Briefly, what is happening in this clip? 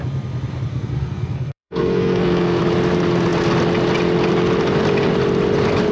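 Polaris RZR side-by-side's engine running at low speed in the cab.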